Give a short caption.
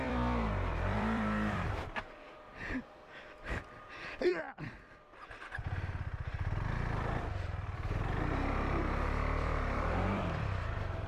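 KTM 390 Adventure's single-cylinder engine running and revving as the motorcycle rides an off-road trail.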